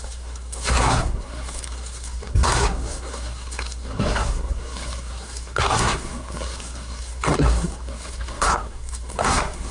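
Soft gym chalk crunching and crumbling as hands squeeze and crush clumps of it, in short crunches about every second and a half.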